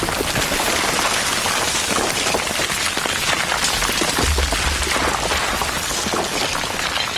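Steady hiss of heavy rain, with a short low rumble about four and a half seconds in.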